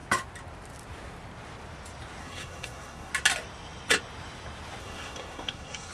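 Sharp metal clinks of a small steel cooking pot and its wire bail handle knocking against a Bushcraft Essentials twig wood stove as the pot is set down on it to boil water for coffee: one strike, then a quick double and a loud single about a second later, with a few small ticks near the end.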